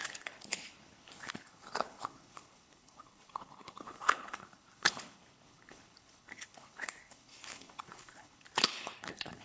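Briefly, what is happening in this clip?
A puppy gnawing and crunching on a large meaty bone.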